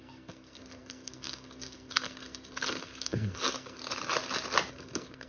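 A foil Panini Prizm football card pack being crinkled and torn open by hand: a run of crackling rustles that builds through the middle and dies away near the end.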